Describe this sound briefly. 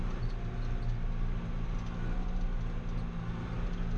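Old John Deere loader tractor's engine running steadily while driving, heard from inside the cab, with the cab and loader rattling and creaking over the rough dirt track.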